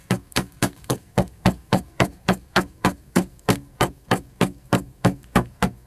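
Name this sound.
adobe wall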